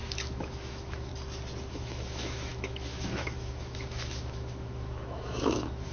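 Soft, quiet eating of soboro (streusel-topped) bread: the bun pulled apart and chewed, with small scattered clicks and crackles from the crumbly topping. A gulp of milk from a glass about five seconds in. A faint steady hum lies underneath.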